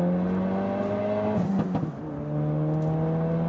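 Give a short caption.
Ford Focus RS's 2.3-litre turbocharged four-cylinder engine heard from inside the cabin, pulling under acceleration with its note rising steadily.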